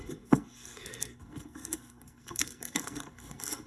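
Plastic shrink-wrap crinkling and rustling with scattered small clicks as hands work at the wrapping on a metal collector's tin; two sharp clicks in the first half second, the second the loudest.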